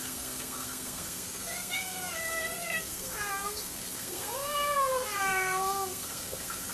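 A domestic cat meowing three times: a long call, a short one, then a longer call that rises and falls.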